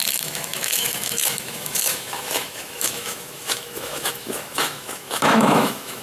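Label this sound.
chewing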